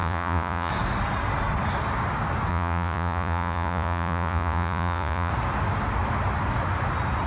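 A breeze rustling the leafy tree canopy and buffeting the microphone: a steady rushing noise. Faint, short bird chirps come now and then.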